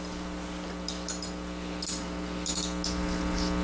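Steady electrical mains hum from the sound system, with a few light clicks and ticks as small hand-held objects are handled.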